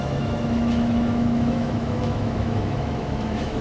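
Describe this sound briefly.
Z-Tech 2800 ASD tug's engines and drives droning steadily, heard inside the wheelhouse while it holds station under a ship's bow.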